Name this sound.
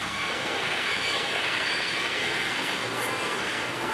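train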